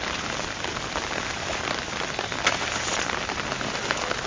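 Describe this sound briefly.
Steady hiss like rain falling on a surface.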